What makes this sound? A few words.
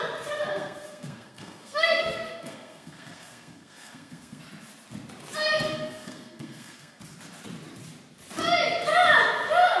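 karate shouts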